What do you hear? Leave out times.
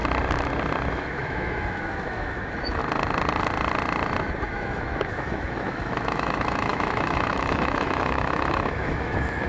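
Motorcycle riding on a town street, heard through a handlebar-mounted action camera: the engine note rises and falls with speed over steady wind and road noise.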